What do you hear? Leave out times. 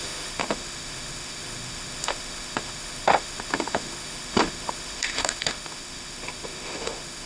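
Scattered small clicks and taps of plastic Littlest Pet Shop figurines being handled and knocked against a plastic toy set.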